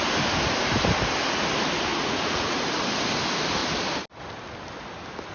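Steady rushing outdoor wind noise, with wind buffeting the microphone in low thumps around the first second. It cuts off abruptly about four seconds in, leaving a quieter, even hiss.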